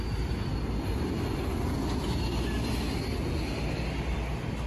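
Road traffic: a city bus passing on the adjacent road, a steady low engine and tyre rumble that swells through the middle, with a faint high whine slowly falling in pitch.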